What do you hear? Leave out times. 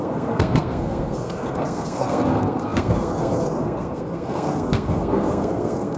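Fireworks shells bursting low on the sea surface in quick succession: a continuous low rumble of overlapping booms, with about seven sharp cracks standing out through it.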